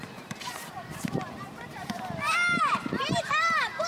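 Children's high-pitched shouting calls, loud and rising and falling in pitch, starting a little past halfway, over faint background chatter and a few short thuds.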